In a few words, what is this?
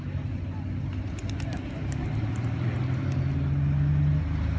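car engine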